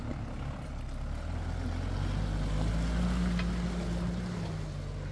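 Off-road 4x4's engine working under load, a low drone that swells to its loudest about halfway through and then eases off.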